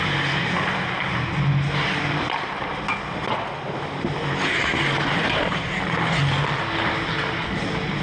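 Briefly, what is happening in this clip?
Ice hockey skates scraping and carving on the ice close to the goal.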